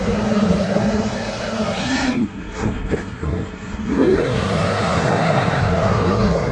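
The motors of an iFlight Nazgul Evoque F5 5-inch FPV quadcopter whine, their pitch sliding up and down with the throttle. About two seconds in, the whine climbs sharply and then cuts off as the throttle is chopped, leaving a rough, quieter gap. Just after four seconds the motors come back in with a rising whine and keep wavering in pitch.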